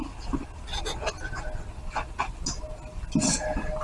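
Large upholstery shears cutting along a pattern sheet: faint, irregular snips with the rustle and scrape of the sheet on the table, a little louder near the end.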